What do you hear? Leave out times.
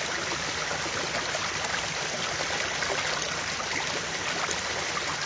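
River water flowing, a steady, even rush of moving water with no breaks or changes.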